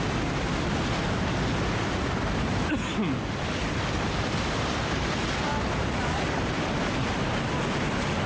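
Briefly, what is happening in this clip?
Steady rush of a fast-flowing river current through a narrow rock canyon, with one brief knock late on.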